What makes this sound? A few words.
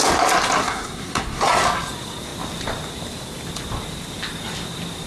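footsteps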